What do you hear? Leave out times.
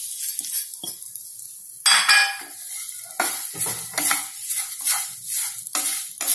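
Flattened rice (poha) poured into a pan of hot oil and turmeric.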